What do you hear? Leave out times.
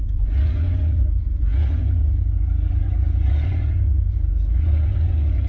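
Steady low rumble of a Mitsubishi Pajero's engine and running gear heard from inside the cabin while driving.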